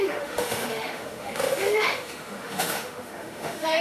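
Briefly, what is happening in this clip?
Children's voices, unworded calls and chatter, with a few short knocks in between.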